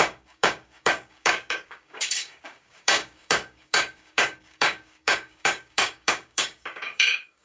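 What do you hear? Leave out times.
Hand hammer forging a red-hot steel bar on an anvil.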